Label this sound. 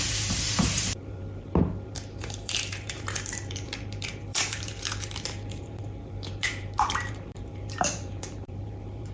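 frying bacon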